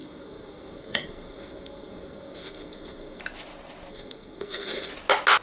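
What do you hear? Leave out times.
Small handling sounds in a quiet room.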